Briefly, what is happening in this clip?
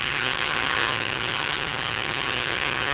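Airbus A380-861's four Engine Alliance GP7200 turbofans running at taxi power as the jet moves and turns onto the runway.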